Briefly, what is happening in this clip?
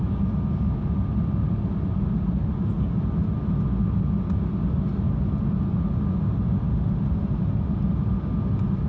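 Steady cabin noise of a twin-engine jet airliner in flight, heard from a window seat by the wing: an even low rumble of engines and airflow with a faint steady whine.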